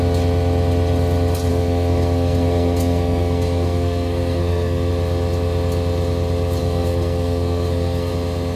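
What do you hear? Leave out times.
Big Bear Power BBC-62 wood chipper's engine running steadily.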